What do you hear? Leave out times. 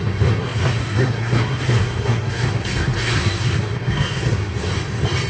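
Freight train of covered hopper cars rolling past.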